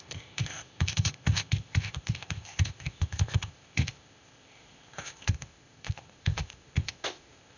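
Typing on a computer keyboard: quick runs of keystrokes, a brief pause about four seconds in, then slower, scattered keystrokes.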